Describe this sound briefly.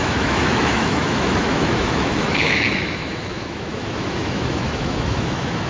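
Steady rushing noise of wind and sea surf.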